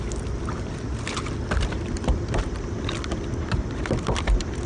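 Scattered knocks and thumps, loudest in a cluster about four seconds in, over a steady low hum.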